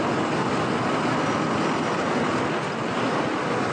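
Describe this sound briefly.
Steady city street noise: a continuous hum of traffic echoing between tall buildings.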